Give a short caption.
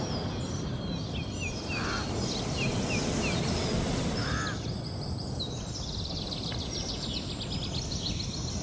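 Outdoor ambience of small birds chirping with crows cawing.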